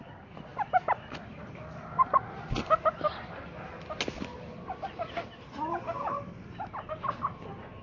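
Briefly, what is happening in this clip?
Several chickens clucking in short, scattered calls. A few sharp knocks cut through.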